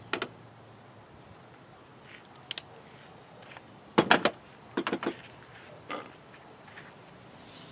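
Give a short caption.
Scattered sharp clicks and knocks with a short rustle, as of small hard objects being handled.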